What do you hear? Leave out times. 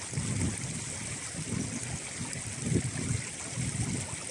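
Shallow, fast-flowing stream running over pebbles: a steady rushing and trickling of water, with uneven low rumbles underneath.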